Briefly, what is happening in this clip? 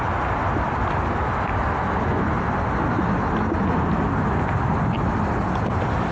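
Outdoor ambience recorded while walking: footsteps on a paved path and wind rumbling on the microphone, with a few faint short chirps.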